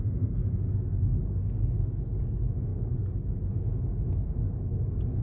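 Steady low rumble of a car driving along a road, with engine and tyre noise heard from inside the cabin.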